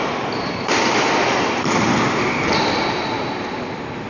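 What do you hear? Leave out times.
Badminton rally.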